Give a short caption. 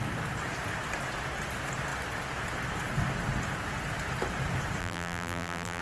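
Thunderstorm.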